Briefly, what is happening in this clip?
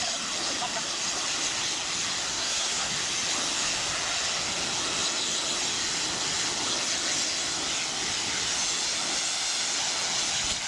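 Pressure washer running steadily, its spray hissing against a brick wall, over the continuous drone of the machine's engine.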